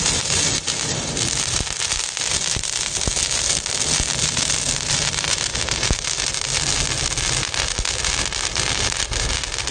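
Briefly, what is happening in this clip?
Inoue Gangu Enka 'Asagao Susuki' handheld sparkler burning.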